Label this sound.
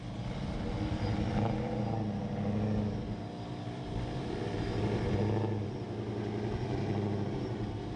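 truck engine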